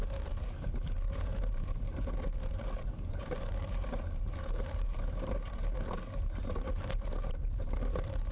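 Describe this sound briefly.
Steady rumble and hum of a slow-moving vehicle and its tyres on the road, with a constant droning tone throughout.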